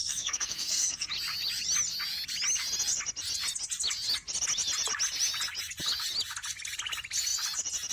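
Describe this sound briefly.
Bird-lure recording of many small songbirds chattering noisily at once: an unbroken stream of rapid, overlapping high chirps and short whistled notes. It is the kind of lure call played to draw wild small birds in.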